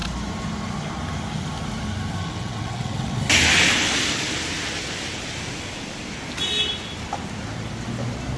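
Road traffic, with vehicle engines running steadily. About three seconds in comes a sudden loud hiss that fades over a couple of seconds, and near the end there is a brief high-pitched beep.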